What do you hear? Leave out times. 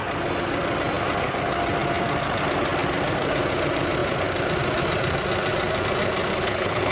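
Tractor horns honking over the steady running of several tractors' diesel engines as they pass.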